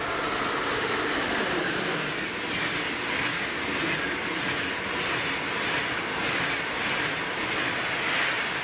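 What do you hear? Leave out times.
SBB double-deck passenger train running through the station without stopping.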